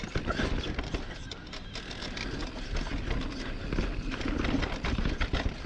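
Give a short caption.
Electric mountain bike clattering down a rooty dirt trail. Its tyres knock over roots in a quick, uneven run of impacts, over a steady rattle from the bike.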